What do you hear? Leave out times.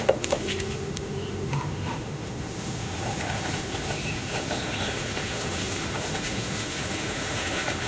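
Liquid trickling from an upturned plastic bottle into a brush cutter's plastic fuel tank, faint and steady.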